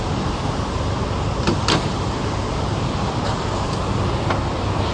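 The bonnet of a Mitsubishi Lancer Evolution 6.5 Tommi Mäkinen Edition being released and lifted: a sharp latch click about two seconds in, then a few lighter clicks and knocks as the bonnet is raised and propped, over a steady low rumble.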